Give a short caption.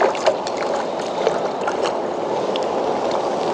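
Water sloshing and lapping around a kayak.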